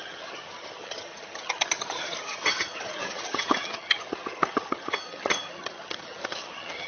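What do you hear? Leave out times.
A utensil stirring thick muffin batter by hand in a bowl, with repeated, irregular clinks and scrapes against the bowl's side.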